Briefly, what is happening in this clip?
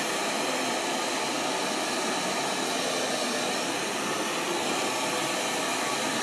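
Handheld hair dryer running steadily as hair is blow-dried: a continuous, even rush of air with a faint steady whine from its fan, unbroken throughout.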